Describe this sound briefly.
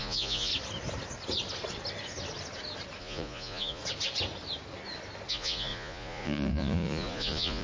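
Small birds chirping in many quick, short calls.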